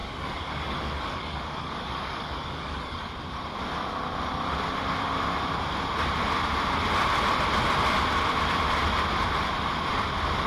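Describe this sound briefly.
Yamaha Royal Star Tour Deluxe's V4 engine running under way, mixed with steady rushing wind.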